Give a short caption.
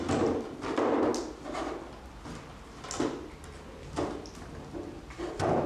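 Curved wooden slats of a laser-cut wood pendant lamp knocking and clicking as they are handled and pushed into the notches of the lamp's circular frame. About ten sharp clicks and knocks.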